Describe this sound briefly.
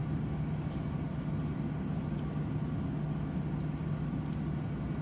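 Room tone: a steady low hum under a constant rushing background noise.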